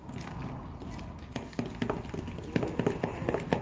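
A spoon stirring homemade glue slime in a plastic bowl: irregular taps and clicks as the mixture thickens into slime after the activator.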